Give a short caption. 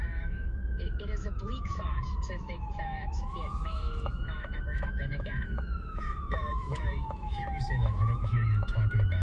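Ambulance siren in a slow wail.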